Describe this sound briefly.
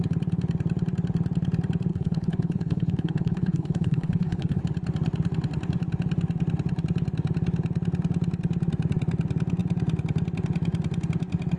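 Two-wheel hand tractor's single-cylinder engine running steadily at an even speed while it works a flooded paddy.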